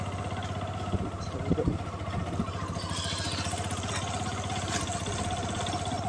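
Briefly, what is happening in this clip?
Motorcycle engine running at a steady speed as the bike is ridden along a village road, an even hum that neither revs nor dies away.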